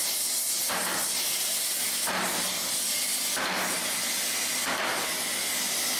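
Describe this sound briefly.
Team of smiths hammering a hot metal plate in turn, hand-flanging (Kümpeln) a locomotive firebox tube sheet.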